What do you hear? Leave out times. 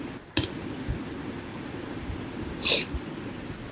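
Typing on a computer keyboard.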